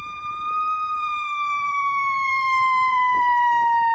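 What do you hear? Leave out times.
Fire apparatus sirens.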